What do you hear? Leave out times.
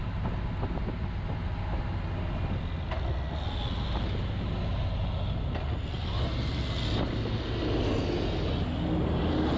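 Harley-Davidson V-twin touring motorcycle running under way, its low engine rumble mixed with wind and road noise.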